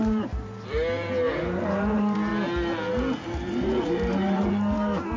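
Several cattle mooing, long drawn-out calls at different pitches overlapping one another, with brief lulls about half a second in and again past the middle.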